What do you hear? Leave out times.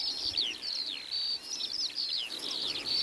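Songbirds singing: a dense, unbroken run of quick chirps and whistles, several birds overlapping.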